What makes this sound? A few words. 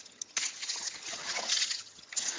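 dry leaves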